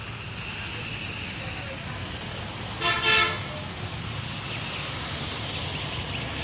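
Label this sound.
train horn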